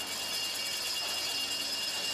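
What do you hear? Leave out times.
FDY-6L rod straightening machine working a steel rod through its straightening rollers.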